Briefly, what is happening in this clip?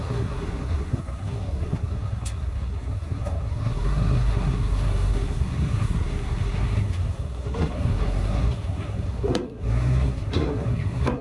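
Bulldozer's heavy diesel engine running at work, its low hum shifting in pitch and level.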